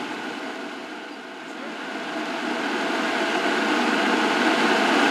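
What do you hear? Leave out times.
Tuned Aprilia SR 125 two-stroke engine with a Malossi 172 cc kit and TMR exhaust running on a roller dyno.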